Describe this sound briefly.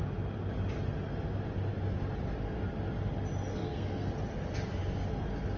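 Steady low outdoor rumble of distant road traffic.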